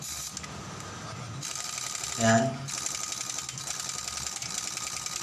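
Pneumatic wrench running on the clutch hub nut of a motorcycle engine, a rapid rattle with air hiss that comes in spells and is heaviest from about two and a half seconds in. It is tightening the nut that holds the clutch hub assembly down over the freshly fitted clutch plates.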